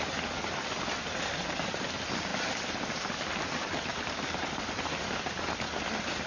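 Footsteps of a big pack of runners in running shoes on a tarmac road: a steady, dense stream of quick, overlapping footfalls with no gaps.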